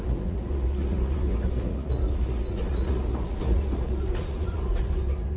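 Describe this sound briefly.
Inside a traction elevator car.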